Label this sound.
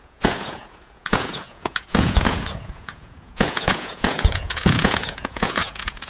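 fireworks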